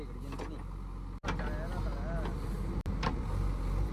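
JCB backhoe loader's diesel engine running steadily, a low drone broken by three brief dropouts, with faint voices in the background.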